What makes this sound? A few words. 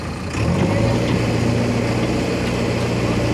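backhoe loader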